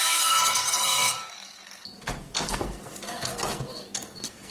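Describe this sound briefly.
Angle grinder with a wire cup brush scrubbing rust and old weld off a steel bumper bracket, cleaning it up for repainting.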